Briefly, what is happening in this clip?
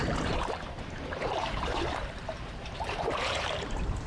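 Water sloshing and splashing in short, irregular bursts.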